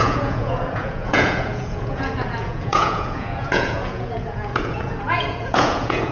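A pickleball rally: about six sharp pocks of solid paddles striking the plastic ball, spaced roughly a second to a second and a half apart.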